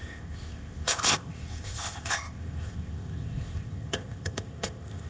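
Metal clinks and clicks of tools and parts as a blade is taken out of a Delta TP300 planer's cutterhead: two loud clicks about a second in, a short scrape, then scattered light clicks, over a low steady hum.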